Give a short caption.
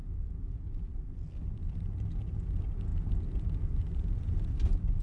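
Car heard from inside the cabin while driving: a steady low rumble of engine and tyre noise, with a few light knocks.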